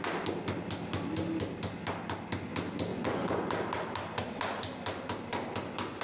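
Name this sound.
meat pounder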